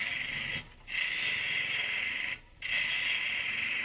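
Turning tool cutting the stem of a green-wood goblet spinning on a Jet Mini lathe: a steady shaving hiss in three passes, each about a second to a second and a half long, with short breaks between.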